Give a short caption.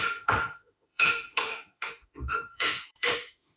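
A metal cooking utensil clanks against a frying pan while food is stirred in it.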